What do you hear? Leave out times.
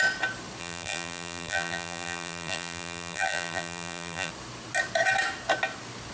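Light metallic clinks, some single and some in quick clusters at irregular spacing, as a half-inch wrench works the locating bolt of a gearbox's reverse idler shaft, tightened by hand.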